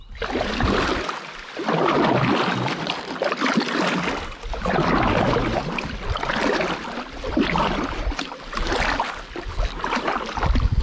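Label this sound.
kayak paddle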